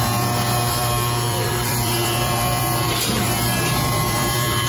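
Corded electric hair clipper buzzing steadily as it is run up through short hair to even out uneven steps in the cut. A short burst of noise about three seconds in.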